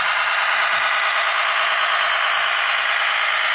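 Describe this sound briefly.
Radio-controlled Mercedes-Benz 8x4 concrete mixer truck model driving: a steady mechanical running sound with some rattle, and a few soft low thumps.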